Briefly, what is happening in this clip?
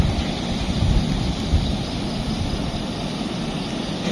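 Steady wash of ocean surf.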